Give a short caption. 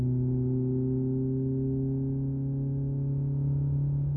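Honda Prelude's G23 inline-four engine heard from inside the cabin, pulling through mountain bends.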